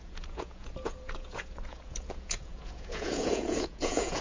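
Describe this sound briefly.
Close-miked eating sounds of someone eating tteokguk (Korean rice cake soup): small wet chewing and lip-smacking clicks.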